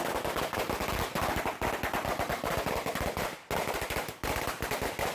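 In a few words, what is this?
firecracker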